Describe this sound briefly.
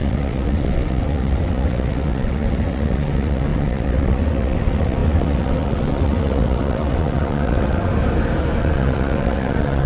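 Steady city ambience: the low rumble of road traffic running without a break, with a constant low hum over it.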